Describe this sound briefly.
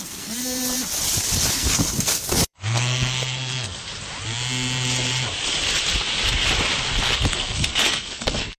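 Leaves and branches brushing and rustling as someone pushes through dense undergrowth holding a phone, with crackling handling noise against clothing.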